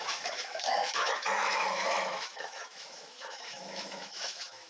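Two dogs growling at each other in rough play. The growls are loudest for about a second and a half, starting about a second in, and come back in quieter bursts later.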